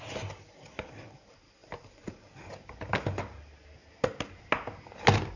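Cardboard box being handled: light taps, rubs and knocks of the box and its lid, ending with a heavier thump about five seconds in as the box is set down on a wooden table.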